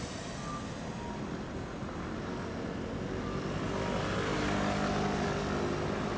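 Tosaden streetcar running, its rolling noise and motor hum growing louder, with several steady humming tones coming in about halfway through.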